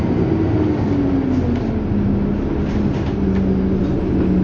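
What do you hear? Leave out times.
Volvo Olympian 12M double-decker bus's diesel engine running, heard inside the bus.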